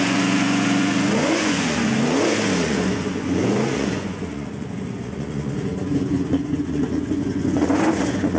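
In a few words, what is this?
truck engine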